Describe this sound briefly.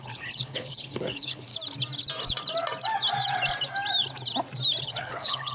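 A brood of young chicks peeping nonstop in rapid, high-pitched cheeps, with lower clucking from the older birds among them. Frequent sharp clicks of beaks pecking at the concrete feed trough.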